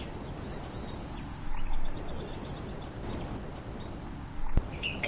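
Outdoor ambience with birds chirping briefly. Two short low bumps, about one and a half seconds in and again near the end, are the loudest sounds.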